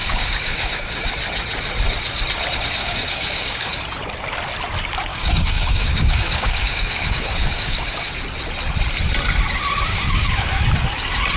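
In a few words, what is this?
fishing reel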